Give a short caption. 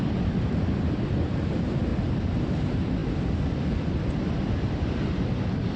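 Double-stack intermodal freight train rolling past: steady rumble of steel wheels on the rails under the container well cars.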